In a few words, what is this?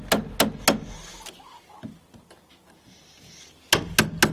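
hammer and chisel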